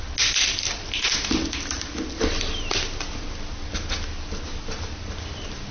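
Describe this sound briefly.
Felt-tip marker scratching across paper in short, irregular strokes as a drawing is coloured in.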